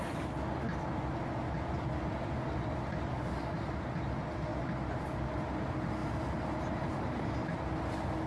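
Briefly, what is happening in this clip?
Mercedes-Benz Citaro O530G articulated bus under way, heard from inside the cabin: steady engine and road hum with scattered small rattles and clicks.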